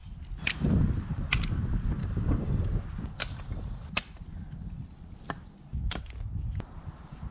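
Firewood being chopped and split by hand: about seven sharp chops of a blade into wood, spaced unevenly. A low rumble of wind on the microphone runs underneath.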